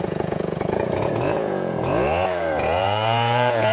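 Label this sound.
chainsaw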